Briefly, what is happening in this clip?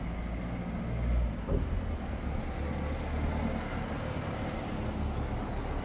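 Town street traffic.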